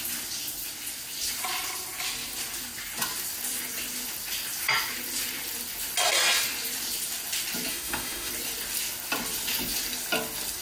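Chicken pieces sizzling gently in sauce in a stainless steel pot over low heat, with sharp metal clinks about four and a half and six seconds in. A wooden spoon stirs and knocks the chicken against the pot near the end.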